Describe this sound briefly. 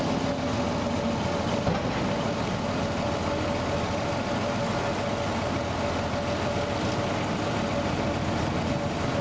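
Machinery aboard the Silver Spade, a Bucyrus-Erie 1950-B electric stripping shovel, running as its deck and machinery turn: a loud, steady mechanical drone.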